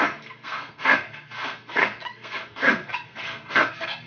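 Handsaw cutting wood in steady back-and-forth strokes, about two a second, with every other stroke louder.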